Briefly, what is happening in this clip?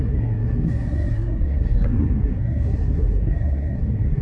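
Steady engine rumble with wind on the microphone.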